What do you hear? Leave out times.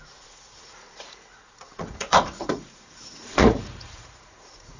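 Rear barn door of a 2019 Nissan NV200 cargo van being handled and shut.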